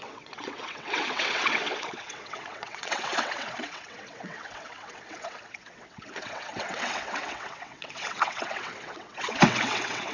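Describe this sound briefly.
A large hooked wels catfish thrashing at the water's surface close in, in uneven surges of splashing and sloshing.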